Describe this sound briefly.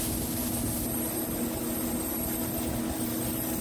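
CNC vertical lathe finish-turning a large forged steel ring: a steady machine hum under a high, thin cutting whine.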